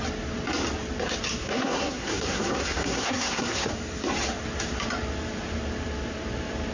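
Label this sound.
spatula and pot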